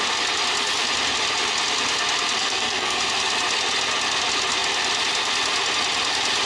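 Small stationary engine of a towed concrete mixer running steadily, turning the mixing drum.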